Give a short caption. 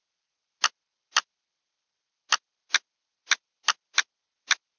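Computer mouse clicks, single and now and then doubled, sharp and irregularly spaced, with dead silence between them.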